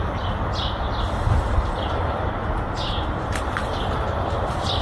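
A small bird chirping in short falling notes every second or two, over a steady low outdoor background rumble.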